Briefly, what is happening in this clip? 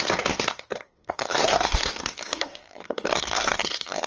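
A thin plastic water bottle being squeezed and crushed by hand over and over.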